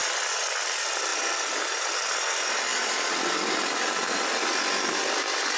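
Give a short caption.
Honda ATV engine running as the quad is ridden along a dirt track, heard with a steady hiss.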